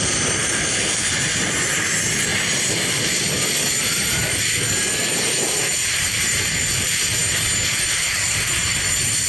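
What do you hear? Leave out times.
Boeing CH-47 Chinook tandem-rotor helicopter running loud.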